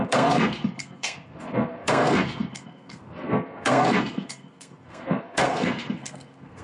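Aimed single shots from an AR-style rifle with a Faxon 10.5-inch 5.56 pencil barrel: four loud, sharp reports about two seconds apart, with quieter cracks between them. The barrel is hot after three magazines fired quickly, and this is the hot-barrel group.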